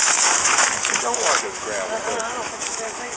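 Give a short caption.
Hoofbeats of a ridden Rocky Mountain Horse on gravel.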